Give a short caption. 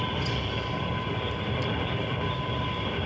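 Yaesu FT-710 HF transceiver receiving lower sideband on the 75-metre band: a steady hiss of band noise and static, with a faint steady tone running through it.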